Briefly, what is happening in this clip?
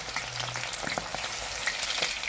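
Battered shrimp deep-frying in hot oil in a wok: a steady sizzle dense with small crackles and pops.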